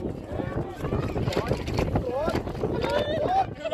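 Voices of players and spectators shouting across the pitch, with a few loud calls that slide up in pitch in the last second and a half, over wind rumbling on the phone's microphone.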